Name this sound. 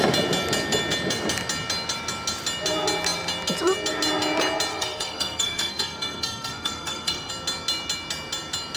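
train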